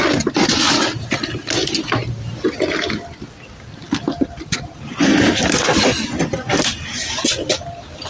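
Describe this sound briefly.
Hands raking and scooping through moist frass and black soldier fly larvae in a plastic basin: irregular rustling and scraping strokes.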